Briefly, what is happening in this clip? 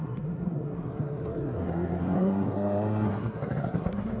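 Tuned 400 bhp Ford Focus ST's engine and exhaust under hard driving, the note swelling and falling in pitch as it accelerates, shifts and lifts off.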